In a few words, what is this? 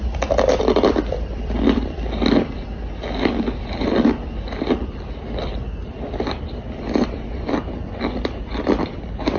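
chewing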